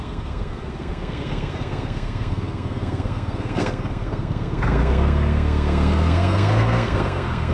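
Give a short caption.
Small delivery motorcycle's engine running as the bike rides and slows to a stop.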